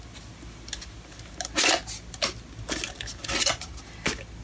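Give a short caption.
Red plastic party cups being handled and pulled off a stack: a string of short crackling taps and rustles.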